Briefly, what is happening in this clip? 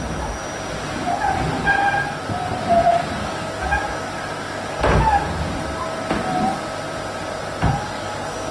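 Canister vacuum cleaner motor running steadily, blowing air out through its hose.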